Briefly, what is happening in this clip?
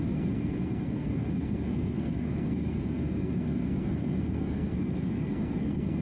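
Cabin noise of a jet airliner taxiing: a steady low rumble from the jet engines at taxi power, heard inside the cabin by a window over the wing, with a faint steady whine above it.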